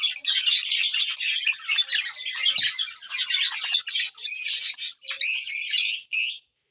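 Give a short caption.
Lutino Fischer's lovebirds chattering in rapid, high-pitched chirps.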